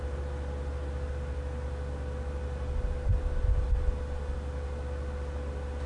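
Steady low hum with a faint steady higher tone above it, and a few soft low thumps about two and a half to three and a half seconds in.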